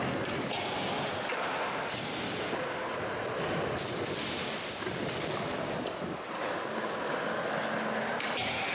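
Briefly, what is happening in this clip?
Skateboard wheels rolling on a smooth concrete floor and wooden ramps, a loud, steady rolling noise.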